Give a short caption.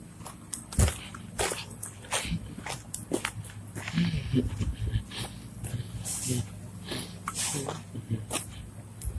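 Dog walk on a leash along a paved road: scattered light clicks and soft thumps of footsteps and of a hand-held phone being carried, over a faint steady low hum.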